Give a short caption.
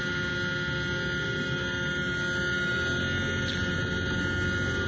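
Steady hum and low rumble of a car running, heard from inside the cabin, with no change in pitch or level.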